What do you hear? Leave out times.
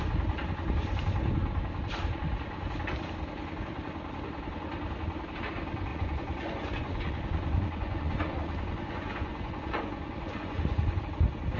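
Two concrete mixers running steadily, one mixing concrete and the other mortar.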